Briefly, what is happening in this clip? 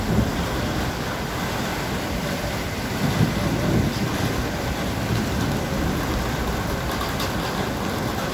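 Heavy rain pouring steadily onto a street, pavement and parked cars.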